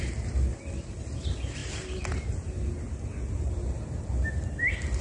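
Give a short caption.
Low rumble of wind and handling noise on the microphone.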